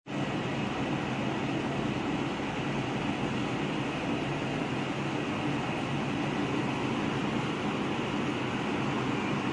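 Steady machine hum with a rushing noise, even throughout, starting abruptly after a brief dropout at the very beginning.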